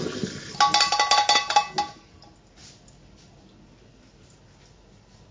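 Hot water poured from a pot into a kitchen sink, then about a second of metal clattering and ringing as the pot knocks against the sink.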